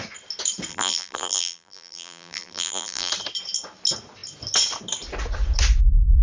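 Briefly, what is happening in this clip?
Loose objects rattling and clinking in a rapid, irregular run of sharp clicks.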